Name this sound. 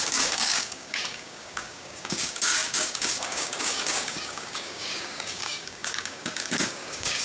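spray bottle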